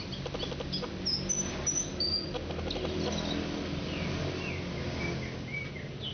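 Caged Javan bush lark (branjangan) singing: rapid short chirps and clicks, then high whistled notes, then lower slurred notes, over a steady low hum.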